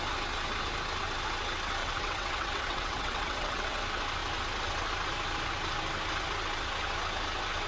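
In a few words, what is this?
engine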